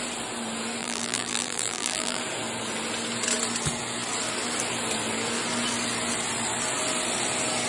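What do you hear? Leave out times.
Upright vacuum cleaner running over carpet.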